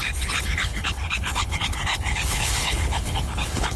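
A Pekingese dog panting close by, in quick short breaths several times a second.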